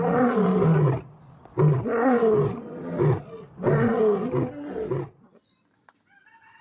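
Male lion roaring: three loud roars in a row, each lasting about a second or a little more, with short pauses between.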